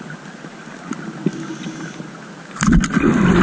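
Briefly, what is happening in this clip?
Underwater scuba breathing through an open-circuit regulator.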